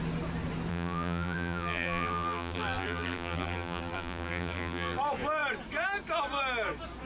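Coach engine running with a steady low hum under the passengers' chatter; about four and a half seconds in, several loud voices with swooping pitch break out together.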